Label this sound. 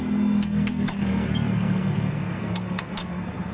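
seal installation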